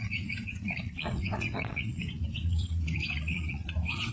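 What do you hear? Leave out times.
A flock of native chickens peeping and chirping in quick, high, repeated calls while pecking feed off a concrete floor with many small taps.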